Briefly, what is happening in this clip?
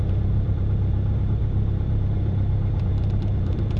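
Cessna 172R's four-cylinder Lycoming engine and propeller at taxi idle, heard inside the cabin as a steady low drone.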